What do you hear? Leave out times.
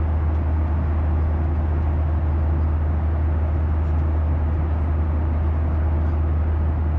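Steady drone of an airliner cabin in flight: engine and airflow noise with a strong low hum, unchanging throughout.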